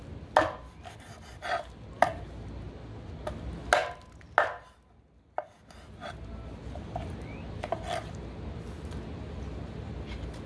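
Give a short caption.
A cleaver chopping raw chicken into pieces on a wooden cutting board: about a dozen sharp, irregularly spaced chops over a steady low hum.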